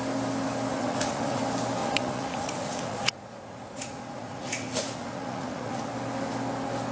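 A large machine running with a steady electrical hum, with clicks of push-button switches being pressed on its control panel. About three seconds in, a louder click comes, the hum drops suddenly and the high hiss thins out, then builds back slowly.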